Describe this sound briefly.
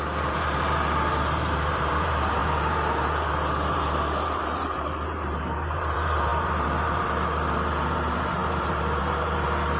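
Diesel engine of a Hitachi EX100WD wheeled excavator running steadily as the machine drives slowly along a road, a constant low hum with a faint whine above it.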